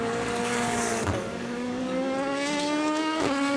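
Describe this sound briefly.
Endurance race cars passing one after another on the circuit, their engine notes climbing in pitch and dropping back several times as they accelerate, each swelling and fading as it goes by.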